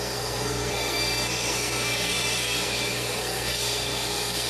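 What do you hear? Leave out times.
Table saw running with a steady whine as a crosscut sled is pushed through a piece of wood.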